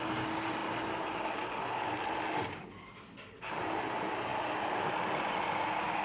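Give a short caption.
Philips ProMix hand blender running in a stainless-steel cup, puréeing a chunky sauce of sautéed onion, chilli and tomato paste.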